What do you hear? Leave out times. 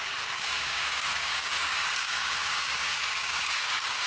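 Battery-powered Plarail toy train, the Donald Duck Marine Shuttle, running on blue plastic track: a steady, even whirring hiss of its small motor, gears and wheels, with a few faint clicks.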